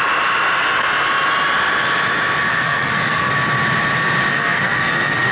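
The Boeing 367-80 prototype's reconditioned Pratt & Whitney jet engines running on the ground: a steady high whine over a broad rush of noise, with one whine tone slowly rising in pitch.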